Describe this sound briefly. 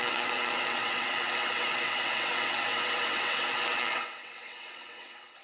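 A Zenith Trans-Oceanic H500 tube radio's speaker gives out a steady buzzing tone while being tuned.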